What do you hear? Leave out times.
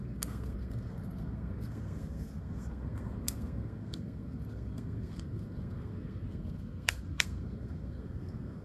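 Steady low outdoor rumble with scattered sharp taps and clicks.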